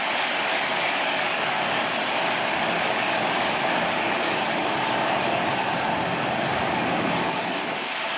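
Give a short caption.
Albach Diamant 2000 self-propelled wood chipper running under load, chipping brushwood and conifer branches fed through its rollers: a loud steady mechanical din with a high whine that slowly rises and falls.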